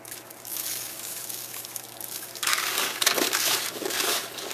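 Hands tossing oiled, seasoned cauliflower pieces on a foil-lined baking sheet, the foil crinkling and crackling. It grows louder about two and a half seconds in.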